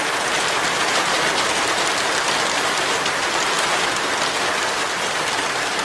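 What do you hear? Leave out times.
Heavy rain falling: a steady, dense hiss that does not let up.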